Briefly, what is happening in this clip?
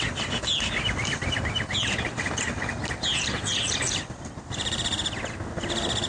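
A colony of purple martins calling from their martin houses: a dense, continuous stream of short chirps and chattering notes.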